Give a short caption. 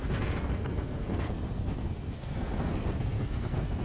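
Railroad passenger car rolling along the track: a steady low rumble of steel wheels on rail, with irregular clicks and clacks over rail joints.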